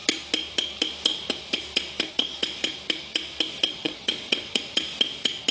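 Hammer tapping a steel punch to drive a part into the bore of a diesel injection-pump timer: quick, even metal-on-metal strikes, about four a second, each with a short bright ring.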